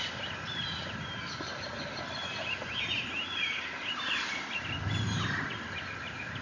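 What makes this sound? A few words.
bird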